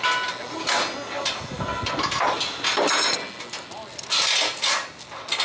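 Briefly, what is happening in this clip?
Steel chain links clinking and rattling in short, irregular bursts as the chain is handled and looped behind a crash cushion's steel diaphragm, with light knocks of metal on metal.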